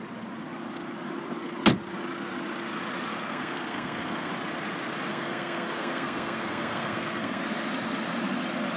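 A car door slamming shut once, a single sharp thump about one and a half seconds in. It is followed by steady outdoor noise with a low, even hum.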